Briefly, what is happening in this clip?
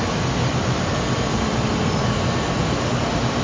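James Burns International BB38A Wire-O binding machine running with a steady mechanical hum.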